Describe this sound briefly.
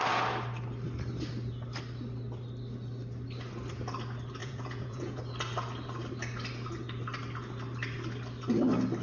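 Young Jack Russell terrier puppies moving about on towels in their bed, with faint rustling and a few sudden loud noises from the litter.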